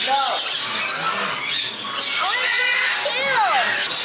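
Parrots squawking: several short calls that rise and fall in pitch, the loudest a few arching squawks near the end.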